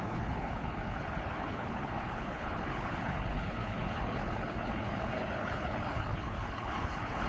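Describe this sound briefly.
Ford F-450's 6.0-litre Power Stroke V8 diesel idling steadily.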